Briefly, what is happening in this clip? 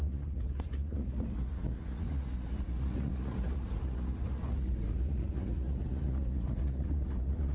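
Steady low rumble of wind buffeting the microphone, mixed with the running noise of a moving vehicle.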